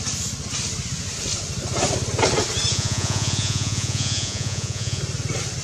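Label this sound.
engine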